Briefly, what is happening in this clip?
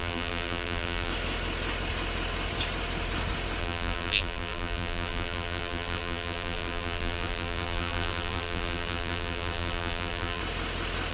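Pressure washer running steadily, its wand spraying water against a pickup's underside and wheel, a constant engine-like drone with a hiss of spray.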